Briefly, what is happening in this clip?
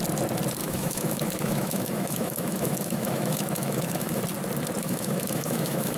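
Wood fire in a fireplace crackling, with scattered sharp pops over a steady low rush of flame.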